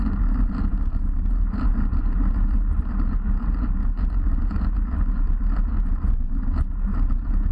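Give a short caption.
Steady rumble of wind rushing over the microphone of a camera mounted on a road bike moving at speed.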